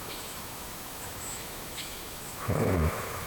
Różana, Różana, Poland - snoring gently
gently snoring in the tent